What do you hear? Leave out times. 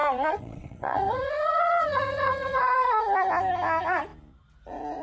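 A husky howling and whining with a toy in its jaws during a tug-of-war, its vocal protest over the toy. First comes a warbling call.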